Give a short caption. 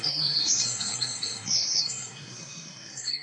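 Dawn chorus of songbirds: several birds singing high, quick phrases and trills over a low, steady rumble of background noise.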